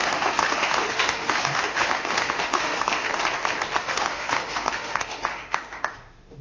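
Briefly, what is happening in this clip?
Audience applauding.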